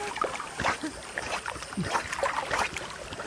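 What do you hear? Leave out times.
Water sloshing, with small irregular splashes around a swimming dog.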